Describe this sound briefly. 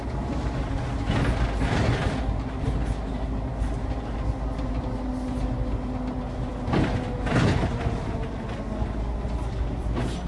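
Inside a city bus under way: a steady low rumble with a faint humming drone that shifts in pitch as the bus changes speed. Occasional knocks and rattles from the cabin.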